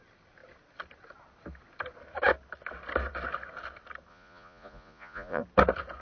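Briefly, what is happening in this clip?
Kayak paddle strokes.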